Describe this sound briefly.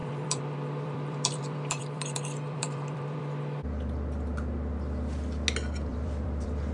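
Metal spoon clinking and scraping against a china plate while eating, in a dozen or so scattered clinks.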